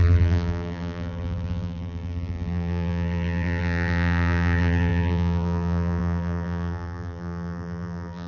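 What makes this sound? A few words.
scooter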